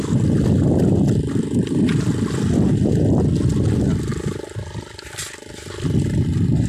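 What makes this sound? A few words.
wind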